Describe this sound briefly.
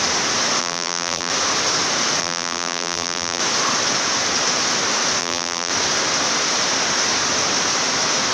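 Rain falling steadily: an even, unbroken hiss with no single drops or changes standing out.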